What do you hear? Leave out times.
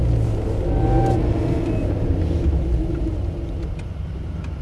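Road and engine noise heard from inside a moving car.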